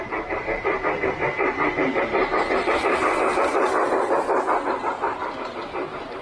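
Large-scale garden model train running past on its track, its wheels making a fast, even clicking rhythm that grows louder as the cars pass close and then fades as they move away.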